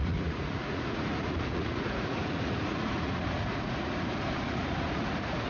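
Fast-flowing moorland stream rushing over rocks below a small waterfall: a steady, even roar of white water.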